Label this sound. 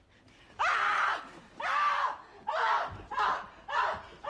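human voice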